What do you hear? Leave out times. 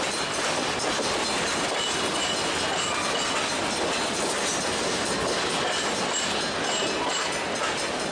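Freight train of covered hopper cars rolling past: a steady rumble and clatter of steel wheels on the rails, with a brief faint squeal now and then.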